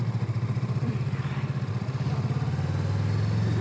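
Motorcycle engine running at a low, steady speed with an even, rapid pulse, getting slightly louder in the second half. A short rush of noise comes near the end.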